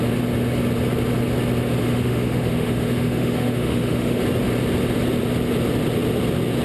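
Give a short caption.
Extra 300's six-cylinder Lycoming engine and propeller running steadily in flight, a constant low drone heard from inside the cockpit canopy along with rushing air.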